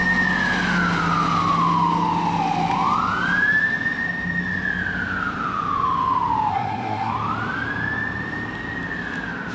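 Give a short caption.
Fire engine leaving on an emergency call: its engine runs loudly.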